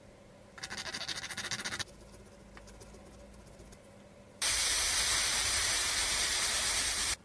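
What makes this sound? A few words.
spray can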